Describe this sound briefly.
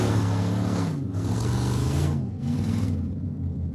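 Dodge Ram 1500 pickup's engine revving up and down over and over.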